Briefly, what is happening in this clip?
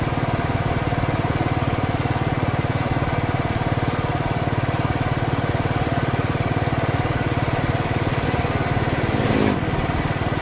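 Royal Enfield Electra's single-cylinder engine running steadily, heard from the rider's position, with a few faint clicks.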